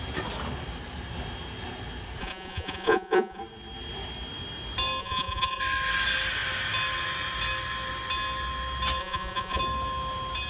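Durango & Silverton K-36 steam locomotive No. 482 sounding its chime whistle in two short toots about three seconds in, the two-short signal to release brakes and go ahead. Afterwards steam hisses steadily over a steady whine from the engine.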